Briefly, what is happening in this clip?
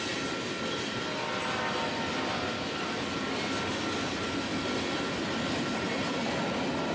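Manifest freight train's cars rolling past close by: a loud, steady rumble and clatter of wheels on the rails, with a thin steady high whine over it.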